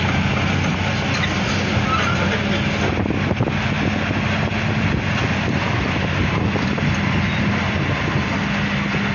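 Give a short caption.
Crawler excavator's diesel engine running steadily with a low, even hum as the machine drives off a barge onto the quay.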